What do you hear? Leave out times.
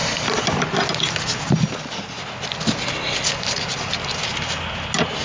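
Box-end wrench clinking on a steel seat-bracket bolt as it is turned by hand: irregular metallic clicks and taps, with small clusters of them, as the seat is bolted down.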